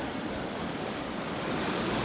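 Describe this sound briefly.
Artificial surf wave breaking in a wave pool: a steady rush of churning white water.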